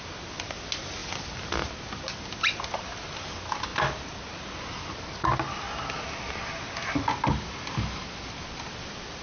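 Handling noise: a scattered series of light clicks and knocks, the loudest about halfway through with a brief ring after it, and a few more in quick succession near the end.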